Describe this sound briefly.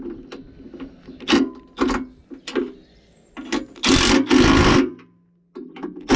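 Cordless impact driver running in bursts as it drives the bolts of the anti-roll bar bush clamps into a steel subframe.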